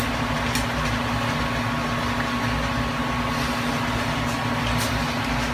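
Steady machine hum, a low drone with one steady tone, with a few faint light clicks.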